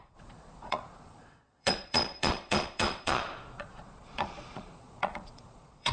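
A hammer tapping a flathead screwdriver against the parking-brake lever's retaining clip on an old drum brake shoe held in a vise, working the clip loose. Sharp metal-on-metal taps with a short ring: a quick run of about six strikes near two seconds in, with lighter, scattered taps before and after.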